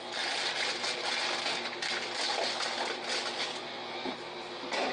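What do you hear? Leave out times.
Someone rummaging in a refrigerator: a click.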